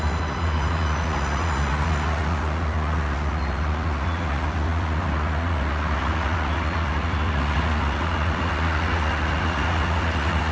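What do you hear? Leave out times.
Steady road traffic noise: a constant low rumble with tyre and engine hiss, no single vehicle standing out.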